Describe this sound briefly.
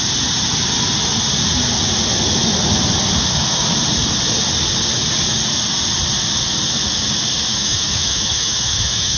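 Loud, steady high-pitched drone of an insect chorus, with a low rumble beneath.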